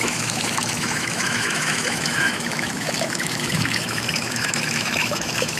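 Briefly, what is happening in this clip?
Swimming-pool water trickling and lapping close to the microphone, a steady hiss with small scattered ticks as the phone moves in and out of the surface.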